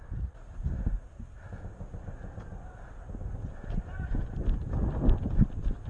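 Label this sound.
paintball marker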